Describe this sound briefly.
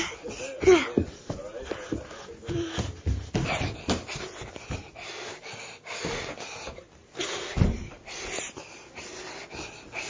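Hard breathing and panting close to a handheld phone's microphone, out of breath from running up and down stairs, with repeated knocks and rubbing of the phone being handled.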